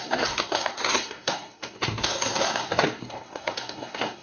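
Blue PVC heat-shrink sleeve crinkling and rustling in a run of irregular crackles as a cardboard-wrapped battery pack is worked into it by hand.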